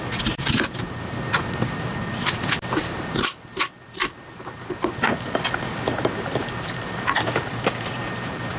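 A ceramic knife cutting a pear on a plastic cutting board: irregular sharp knocks and clicks of the blade slicing through the fruit and striking the board, with a brief gap a little past the middle.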